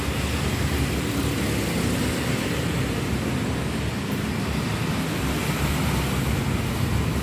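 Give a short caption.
Steady low engine drone of motor-vehicle noise, with no revving.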